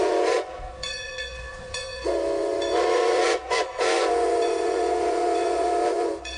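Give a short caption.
Steam whistle of Strasburg Rail Road No. 90, a 2-10-0 steam locomotive, sounding for a road crossing.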